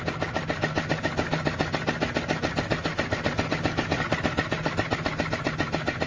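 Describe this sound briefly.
Model flame-eater (vacuum) engine running steadily, its valve and piston giving a rapid, even mechanical beat that does not falter, the sign of a well-adjusted engine.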